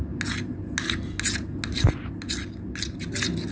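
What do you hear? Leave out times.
A spoon stirring a thickening mixture of glue, paint and detergent water in a metal tumbler as it turns into slime.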